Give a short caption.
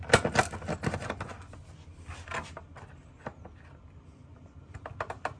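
Small metal clicks and clinks from a hand screwdriver, steel bolts and a TV wall-mount bracket as the bracket is screwed onto the back of a TV, in scattered irregular bursts.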